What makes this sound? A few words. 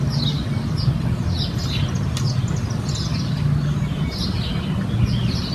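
bird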